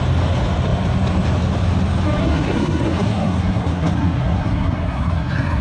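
Moka Railway single-car diesel railcar pulling away from the station, its engine and running gear making a steady low hum that grows slightly fainter as it moves off down the line.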